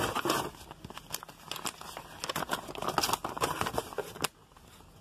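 Glossy paper brochures and a plastic-sleeved flyer rustling and crinkling as they are handled and pulled from a cardboard box, loudest in the first half-second, then scattered crackles that stop about four and a half seconds in.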